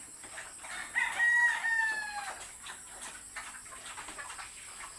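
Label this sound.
rooster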